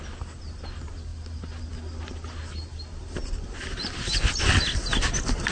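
Small songbirds chirping, sparse at first and becoming louder and busier from about four seconds in, over a low rumble of wind on the microphone. Light footsteps on the road come through underneath.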